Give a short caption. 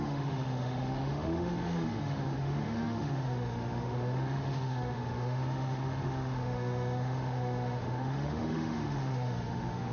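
Suzuki outboard motor running steadily, its engine speed rising and falling briefly several times.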